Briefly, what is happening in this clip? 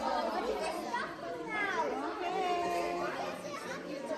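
Many children and adults chattering and calling out at once in a large hall, with high children's voices rising above the general din.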